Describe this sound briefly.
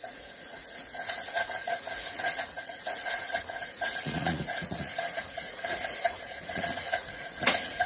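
Modified Jensen 20G model steam engine running on live steam.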